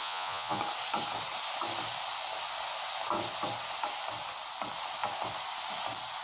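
Chopped onion, capsicum and tomato sizzling in oil in a kadhai with a steady hiss, while a wooden spatula stirs them, scraping and knocking against the pan in an uneven rhythm about twice a second.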